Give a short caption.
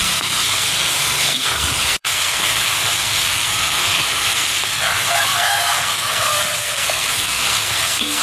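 Minced meat sizzling steadily in hot oil in a wok while a metal spatula stirs and scrapes it, with occasional light scrapes and clacks of the spatula on the pan.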